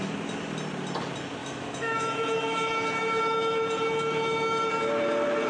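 Steam locomotive 643's six-chime boiler-tube whistle blowing a long chord, starting about two seconds in, with the chord shifting to take in a new lower note about halfway through. Under it, the rumble of the approaching locomotive grows steadily louder.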